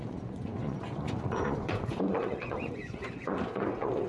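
Fishing-boat deck noise as a hooked mackerel is lifted aboard: a steady low rumble with scattered clicks and knocks.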